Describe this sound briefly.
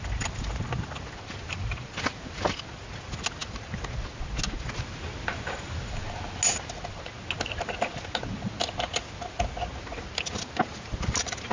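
Scattered light metallic clicks and taps as aluminium soft jaws are handled and seated against the steel jaws of a machine vice.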